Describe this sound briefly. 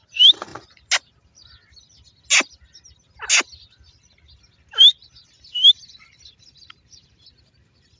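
Grey francolins calling: scattered short, high chirps, several in quick pairs.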